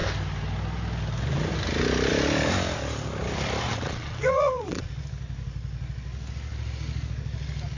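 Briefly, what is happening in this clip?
Dirt bike engines running and revving as the bikes climb over rough forest ground.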